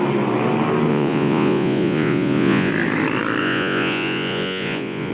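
Several small dirt bike engines running and revving, their pitch rising and falling. A Honda CRF150F's single-cylinder four-stroke passes close, louder about three to four seconds in.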